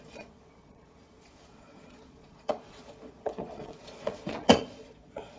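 Handling noise as a white pad is pressed and smoothed over a dog's coat: a soft rustle early on, then a few short crinkles and rustles, the loudest about four and a half seconds in.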